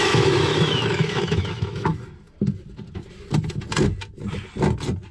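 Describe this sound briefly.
Knocks and scraping from handling.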